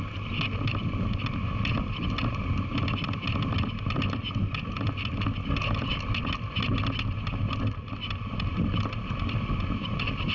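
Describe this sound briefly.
Yamaha TW200's single-cylinder four-stroke engine running steadily while the bike rides over a loose rocky dirt trail, with frequent short clicks and knocks from stones and the bike rattling.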